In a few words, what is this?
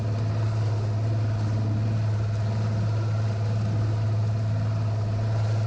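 outboard motor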